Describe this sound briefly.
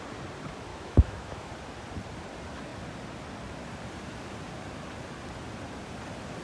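Steady rushing of shallow white-water rapids on the Athi River, with a few sharp knocks scattered through that are louder than the water.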